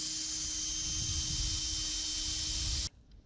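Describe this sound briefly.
Handheld electric power tool working on a locked box.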